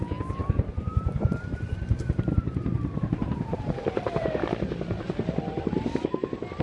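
Helicopter rotor beating loudly with a fast, even pulse of blade slaps. Over it a siren wails slowly: it rises, falls, then rises again near the end.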